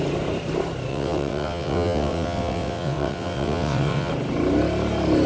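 Small motorcycle engine running under the rider, its note rising and falling with the throttle as it is ridden slowly over a rutted sandy dirt road.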